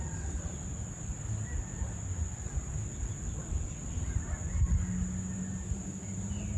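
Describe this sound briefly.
Insects trilling steadily and high-pitched over a low outdoor rumble, with faint bird chirps now and then.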